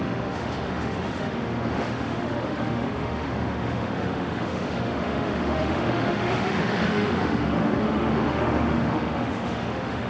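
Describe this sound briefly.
Boeing Jetfoil's machinery running steadily during a fire pump test: a low hum over a rushing noise of pumped, churning water.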